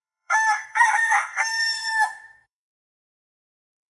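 A rooster crowing once, cock-a-doodle-doo: a few short notes followed by one long held note, about two seconds in all, with dead silence around it.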